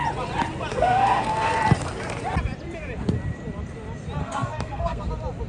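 Voices shouting on a football pitch in short calls, loudest in the first two seconds and again near the end, with a few sharp thuds of the ball being kicked over a low steady rumble.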